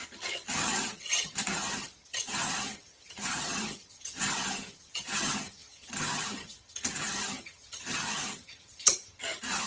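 A coarse 3/16-inch round chainsaw file rasping across the cutters of a small low-profile saw chain, in repeated push strokes about one a second. The coarse file catches and pulls metal jaggedly.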